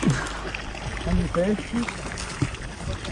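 A few short, faint snatches of speech over a steady low rumble, with a couple of sharp clicks near the end.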